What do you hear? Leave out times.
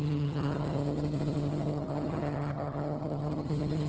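Quadcopter's brushless motors and propellers whining loudly, heard from a camera mounted on the frame, the pitch dipping and rising as the throttle changes.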